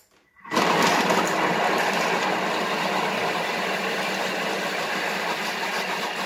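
Thermomix TM6 food processor chopping zucchini flesh, shallots and garlic at speed 5: the motor and blade start abruptly about half a second in and run at a loud, steady whirr. A few faint clicks come just before.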